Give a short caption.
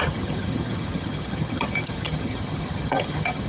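Sharp clicks of metal tweezers tapping on a tin box lid and handling stickers, scattered and now and then in quick clusters.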